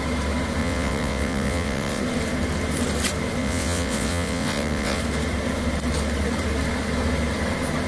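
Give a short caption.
Steady mechanical hum of a kitchen fan motor running.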